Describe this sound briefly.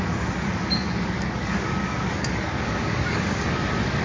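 Steady low rumble of motor-vehicle noise.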